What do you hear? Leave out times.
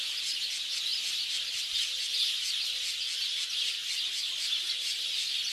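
Jungle ambience: a dense, steady, high-pitched background chorus.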